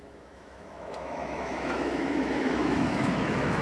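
A vehicle approaching, its rushing noise growing steadily louder from about a second in.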